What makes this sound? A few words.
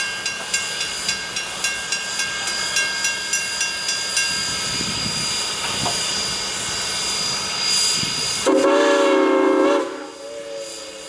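steam locomotive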